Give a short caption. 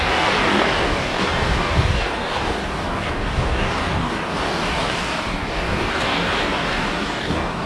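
Small sea waves breaking and washing up over sand and rocks at the shoreline, a continuous hiss that swells each time a wave runs in and eases as it draws back. An uneven low rumble of wind on the microphone runs under it.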